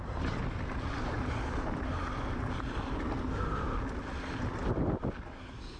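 Wind buffeting the microphone of a mountain biker's action camera, over the rumble of knobby tyres rolling fast on a dirt and gravel trail. There is a brief knock about four and a half seconds in.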